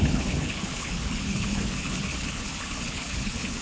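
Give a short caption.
Steady hiss of rain and running water in a wet forest.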